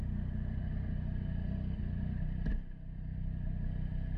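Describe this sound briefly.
Yamaha FZ-09's 847 cc inline three-cylinder engine pulling steadily at road speed.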